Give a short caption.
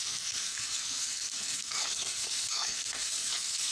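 Diced green beans and carrots frying with ginger and garlic in hot oil in a pan, a steady sizzle.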